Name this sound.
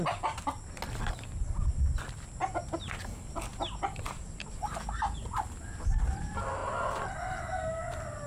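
chicken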